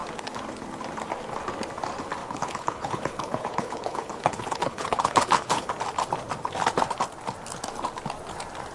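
Horse hooves clip-clopping on hard ground. They grow louder toward the middle and fade near the end.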